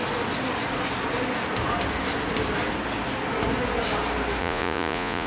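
Chalk scratching and tapping on a chalkboard as words are written, faint over steady room noise.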